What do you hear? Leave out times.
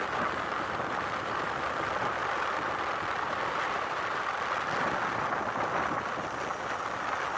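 Motorcycle riding along at road speed: steady engine and road noise.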